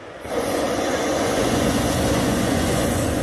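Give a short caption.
Hot air balloon propane burner firing in two long blasts.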